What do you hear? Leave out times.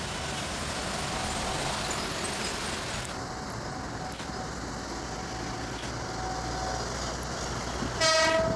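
KRL commuter electric train approaching at low speed with a steady running rumble.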